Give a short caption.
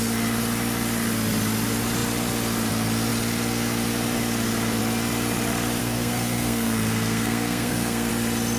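Wood-Mizer LT35 band sawmill running steadily.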